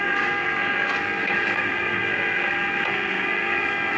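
A steady mechanical hum made of several constant tones, with a few light clicks scattered through it, the loudest about one and a half seconds in and three seconds in.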